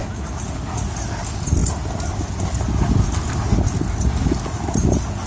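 Dogs playing on grass: a run of short, irregular thuds and scuffles over a steady low rumble.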